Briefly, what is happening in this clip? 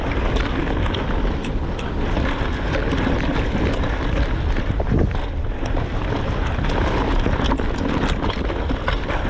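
Deviate mountain bike on downhill tyres ridden fast over a rough, rocky trail: wind rushing over the camera microphone, tyres rumbling and frequent sharp clicks and knocks from the bike.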